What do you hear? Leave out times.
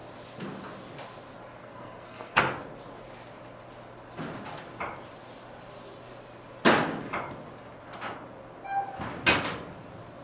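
Irregular knocks, clacks and light rubbing of items being handled and set down on hard surfaces while storage is cleared out, with several louder knocks spread through.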